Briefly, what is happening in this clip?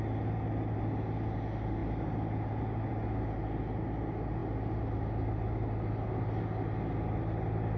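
A machine running steadily: a low, even hum with a rumble beneath it, unchanging throughout.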